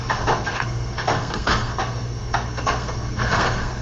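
A cat's claws hooking and scraping on a sliding screen door's mesh as it climbs, giving irregular light clicks and rattles of the screen, several a second.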